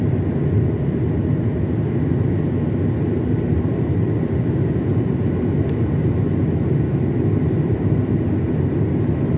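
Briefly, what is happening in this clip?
Jet airliner's engines and airflow heard from inside the passenger cabin during the climb after takeoff.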